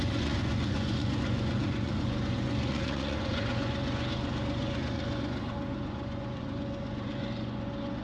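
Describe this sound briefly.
BNSF double-stack container train passing: steel wheels rumbling on the rails.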